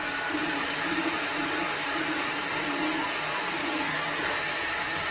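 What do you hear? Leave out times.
Anycubic i3 Mega FDM 3D printer running a print: a steady whir of its cooling fans, with the stepper motors humming and wavering in tone as the print head and bed move.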